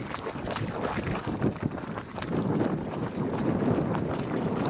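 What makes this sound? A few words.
geyser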